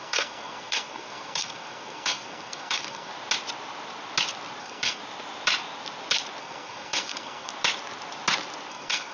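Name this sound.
hoe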